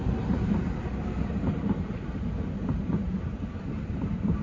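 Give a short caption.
Red passenger train crossing a road at a level crossing with lowered barriers.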